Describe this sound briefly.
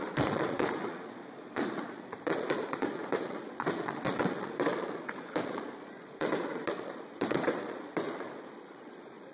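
Aerial fireworks shells bursting in sharp bangs.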